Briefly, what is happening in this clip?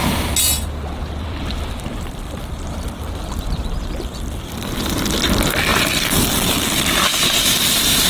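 Steak sizzling as it sears in a frying pan over a small gas camp stove.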